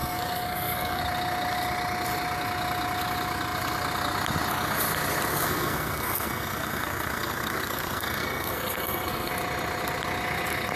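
City bus engine idling at a stop: a steady drone with a constant high whine over it that cuts off shortly before the end, and a couple of short sharp clicks.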